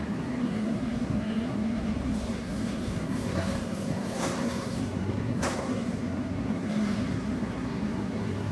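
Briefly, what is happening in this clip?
CNC plasma cutting table humming steadily, with a series of short sharp clicks while the torch height controller's up and down buttons are pressed to move the cutting head.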